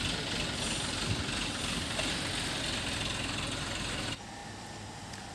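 Diesel engine of an ACE Rhino 110C pick-and-carry crane running steadily while it holds a load on its hook. The sound drops abruptly to a quieter level a little over four seconds in.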